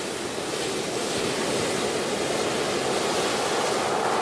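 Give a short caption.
Ocean waves breaking on a beach.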